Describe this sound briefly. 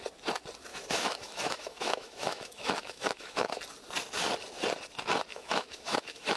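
Close-miked crunching of soft, powdery ice coated in matcha powder, bitten and chewed in rapid, dense crunches, with the metal spoon scraping through the ice.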